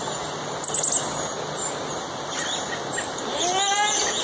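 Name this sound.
goat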